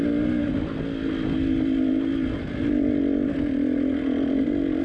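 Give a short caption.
Trail motorcycle engine running under way, its pitch rising and falling with the throttle, with brief drops in loudness a few times.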